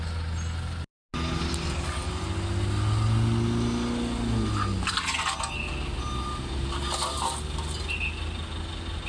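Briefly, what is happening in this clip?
Highway traffic: a steady low rumble of trucks and cars going by.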